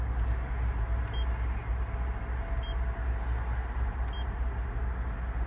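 Steady low rumble of the Cat C Series excavator's engine running, heard in the cab, with three short high beeps from the monitor panel's keypad, about a second and a half apart, as its buttons are pressed.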